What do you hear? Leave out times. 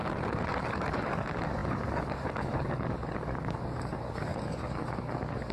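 Small off-road buggy's engine running as it drives, its note rising and falling with the throttle, with wind rushing over the microphone.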